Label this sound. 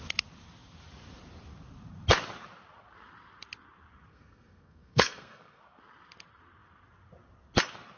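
revolver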